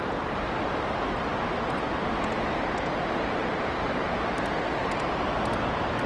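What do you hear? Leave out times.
A steady outdoor rush of distant city traffic and river, with some wind buffeting the microphone.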